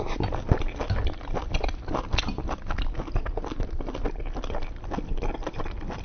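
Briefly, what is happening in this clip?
Close-miked chewing and biting of large stuffed buns, some with a browned pan-fried crust: steady crunching with many quick wet mouth clicks and smacks.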